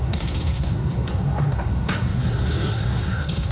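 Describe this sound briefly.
A Toyota 2ZZ engine being turned over by hand with a ratchet on the crankshaft. The ratchet clicks in three short quick runs, and between them comes a longer scraping from inside the engine: the crankshaft is catching the tabs of a newly fitted crank scraper.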